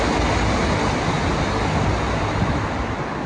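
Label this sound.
road traffic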